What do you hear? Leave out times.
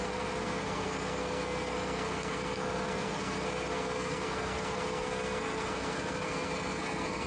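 Jonco MC40 wood chipper's 196 cc, 6.5 HP single-cylinder engine running steadily.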